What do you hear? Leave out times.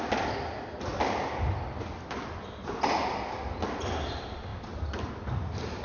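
Squash rally.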